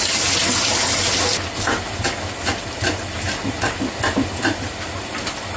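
Tap water running over spring onions in a stainless-steel sink, cutting off just under one and a half seconds in; then a knife chopping spring onions on a wooden cutting board, sharp knocks about two or three a second, the first the loudest.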